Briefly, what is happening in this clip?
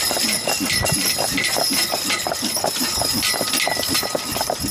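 Hoofbeats of a team of two Percheron draft horses pulling along a paved road, a quick, steady clip-clop.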